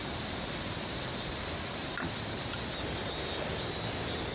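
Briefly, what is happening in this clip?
A few light knocks of a metal hot sandwich maker being set down on a camp table.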